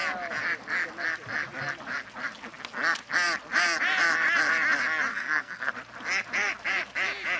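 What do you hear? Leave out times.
A flock of waterfowl calling, a dense run of short, overlapping calls that never stops.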